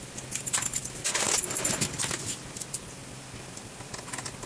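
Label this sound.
plastic wrap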